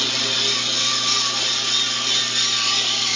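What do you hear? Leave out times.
Bandsaw running and cutting around a circle through a thick block of two glued-up 2x4s, a steady motor hum under the rasping noise of the blade in the wood.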